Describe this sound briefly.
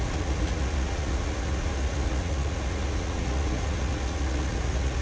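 Steady low rumble and rush of air inside a Boeing 737-800 cockpit on the ground, with a few faint clicks.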